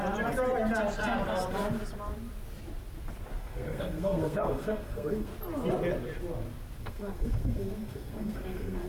Long mat bowls ... voices ... heating ... Olympus LS 14 integral mics ...